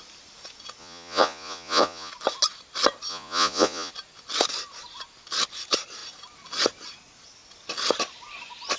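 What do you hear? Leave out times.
A knife blade knocking irregularly on a wooden chopping board as lemongrass stalks are sliced.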